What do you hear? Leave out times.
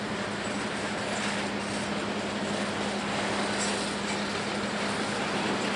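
Freight train of enclosed autorack cars rolling past, a steady rumble of steel wheels on the rails with a steady low hum.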